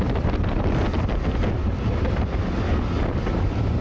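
Wind buffeting the camera microphone, over the steady rushing of an inflatable rubber raft being towed across snow.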